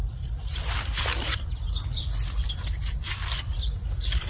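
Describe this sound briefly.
A small hand tool scraping and digging through loose, finely tilled soil as sweet potatoes are unearthed by hand, in irregular soft scrapes. Faint high chirps sound in the background.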